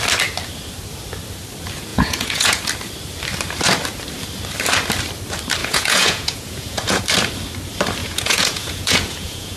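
Red gift wrapping paper being torn and crinkled by a toddler's fingers: short, irregular rips and crackles about once a second, the loudest a little past halfway.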